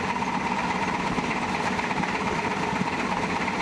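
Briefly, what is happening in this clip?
Diesel-hauled passenger train running at speed, a loud steady noise of the wheels on the rails and the moving train, broken by three brief dropouts.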